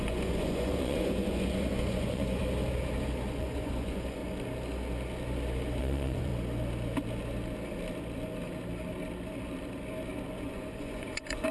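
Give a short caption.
Wind and road noise on a helmet-mounted GoPro HD Hero while riding a bicycle.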